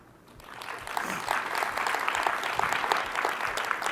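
Conference audience applauding, swelling up within the first second and starting to fade near the end.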